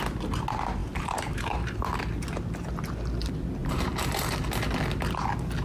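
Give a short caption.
A corgi eating from a stainless steel bowl: a long run of irregular chewing and crunching.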